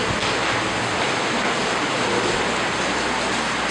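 A steady, even hiss of background noise with no speech.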